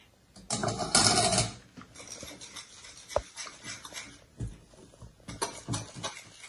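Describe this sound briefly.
Small wire whisk mixing eggs into flour in a glass bowl, with irregular scratchy strokes and light taps against the glass.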